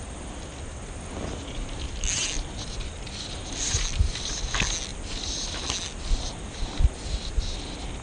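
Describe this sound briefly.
Fly rod and reel being handled and cast.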